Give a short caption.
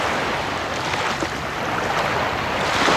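Ocean waves washing in: a steady rushing surf that swells and eases.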